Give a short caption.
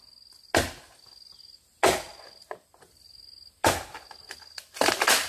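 Bamboo being chopped with a blade.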